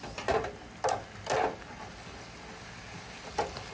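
Potato chips frying in the oil of an electric deep fryer: a steady sizzle, broken by four sharp metal clicks from the wire fry basket and tongs, the loudest about one and a half seconds in.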